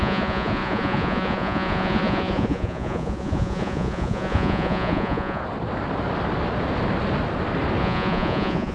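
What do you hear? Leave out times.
Wind buffeting a GoPro action camera's microphone as the skier descends at speed, a loud steady rush that eases briefly a few times, with skis hissing over groomed snow underneath.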